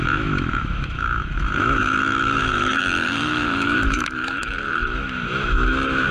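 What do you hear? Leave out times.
Dirt bike engine ridden hard on a motocross track, its revs rising and falling again and again as the rider works the throttle over jumps and through turns, with wind rushing over the helmet-mounted camera.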